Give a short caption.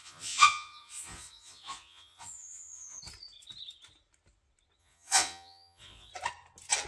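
Trials bike hopping and landing on wooden beams and logs: sharp knocks of the tyres and rims striking timber, with mechanical clicking from the bike's ratchet freewheel.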